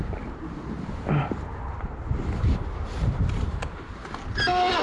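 Fat-tire e-bike rolling through packed snow: a rough, low rumble with irregular knocks from the tires and frame. Near the end comes a short, loud pitched sound, the loudest thing here.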